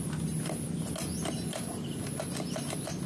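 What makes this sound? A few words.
clicks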